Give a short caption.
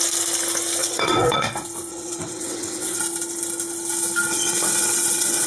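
Wollwürste (skinless Bavarian sausages) sizzling in hot oil in a frying pan, with a few sharp spattering pops.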